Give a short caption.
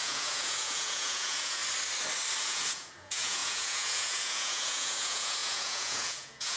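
Gravity-feed paint spray gun hissing steadily with compressed air as it sprays clear coat.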